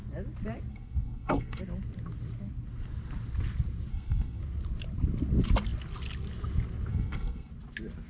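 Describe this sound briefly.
Small fishing boat drifting on calm water: a steady low rumble of wind and water against the hull, with a few scattered knocks on board and brief faint voices.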